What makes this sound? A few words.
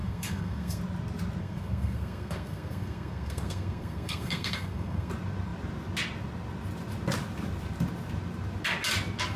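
room noise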